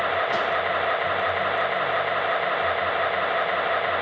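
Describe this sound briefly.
MTH NW-2 switcher's Proto-Sound 3.0 diesel engine sound, running steadily through the locomotive's onboard speaker.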